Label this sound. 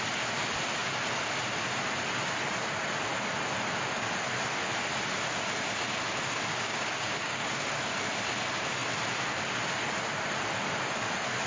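stream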